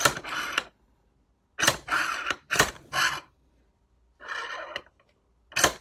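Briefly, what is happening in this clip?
Slide-hammer bearing puller being worked hard.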